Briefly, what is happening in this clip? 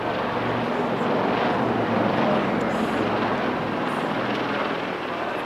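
Two Royal Navy Wildcat HMA.2 helicopters passing in display flight: a steady rush of rotor and turbine noise.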